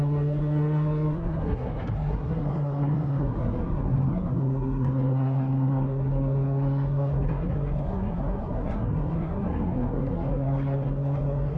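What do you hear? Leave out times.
K24 four-cylinder engine of a swapped EK Honda Civic running on a lap.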